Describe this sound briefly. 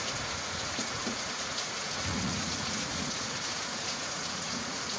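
Heavy rain pouring steadily in a windy downpour, an even rushing hiss.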